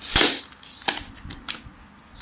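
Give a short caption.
A cardboard product box being opened and its packaging handled: a run of sharp clicks and taps from the card and inner tray.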